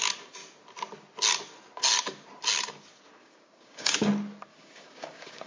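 Socket ratchet turning the forcing screw of a motorcycle chain splitter and riveter tool, with short bursts of ratchet clicks about every half second. About three and a half seconds in there is a louder, lower creak from the tool.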